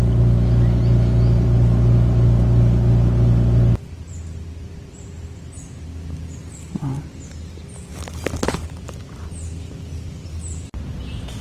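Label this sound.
motor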